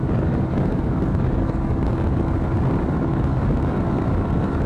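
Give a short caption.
Motorcycle at highway speed, about 100 km/h and slowly gaining, its engine hum rising gently in pitch under a heavy rush of wind on the microphone.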